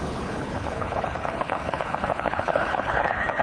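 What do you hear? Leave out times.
A ground-level firework throwing up sparks, crackling with rapid pops.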